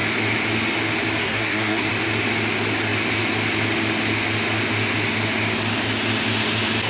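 Steady whirring machine hum, like a running fan, with a low drone that throbs slightly.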